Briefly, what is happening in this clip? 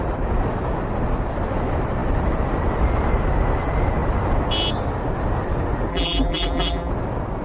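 Wind rushing over the rider's microphone and a motorcycle running at road speed.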